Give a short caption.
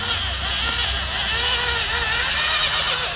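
Corded electric drill boring through a wooden board, its motor running under heavy load with a pitch that wavers up and down.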